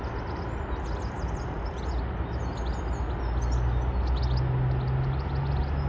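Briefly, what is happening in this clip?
Outdoor city ambience.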